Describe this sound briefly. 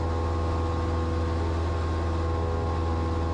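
Cessna 172's piston engine and propeller running steadily at takeoff power through the takeoff roll and climb-out, heard from inside the cockpit: a loud, even drone with a deep hum.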